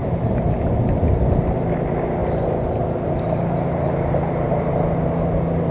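Steady low hum and rumble of outdoor background noise, unchanging throughout.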